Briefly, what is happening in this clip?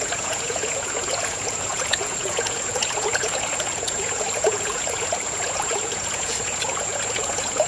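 Shallow creek trickling over stones, a steady babble of running water, with a thin high-pitched whine held constant above it.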